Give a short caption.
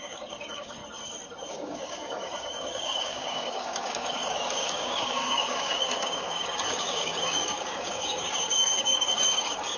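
Large-scale garden model train, a Santa Fe diesel locomotive hauling freight cars, rolling past on outdoor track. Its wheels and motor grow louder as it comes close.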